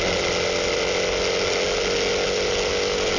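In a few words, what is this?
motorcycle engine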